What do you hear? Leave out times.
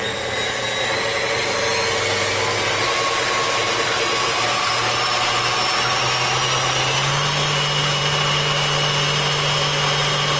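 KitchenAid stand mixer running with its wire whisk whipping heavy cream in the steel bowl, an early stage of churning butter.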